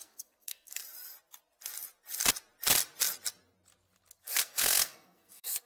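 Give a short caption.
Irregular knocks, clatter and short scrapes from handling a plastic drain pipe and its fittings, in clusters with brief pauses between them.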